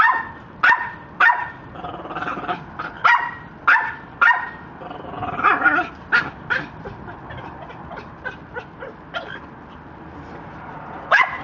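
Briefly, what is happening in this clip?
Red-lored amazon parrot barking like a dog.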